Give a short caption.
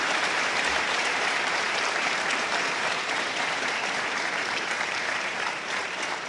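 Audience clapping and applauding.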